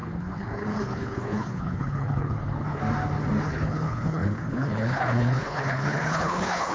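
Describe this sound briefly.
Peugeot 106 rally car's engine pulling hard through the corners, its pitch repeatedly rising and falling as the driver accelerates, lifts and changes gear.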